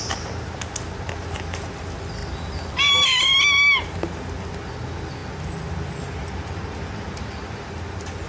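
A cat meows once, a single call lasting about a second, roughly three seconds in.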